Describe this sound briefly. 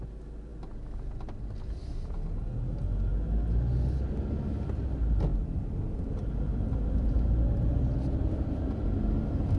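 Car driving on a winding road.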